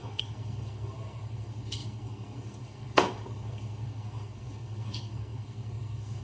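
A steady low hum, with a few faint ticks and one sharp tap about three seconds in, as a spoonful of ground spice is tipped onto minced meat in a bowl.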